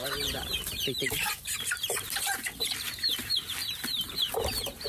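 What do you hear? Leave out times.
A flock of young meat chickens clucking and peeping in many short, high, falling chirps, with brief rustles and knocks as mixed feed is tipped from a plastic bucket.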